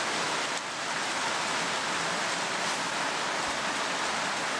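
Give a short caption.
A steady, even hiss with no distinct events.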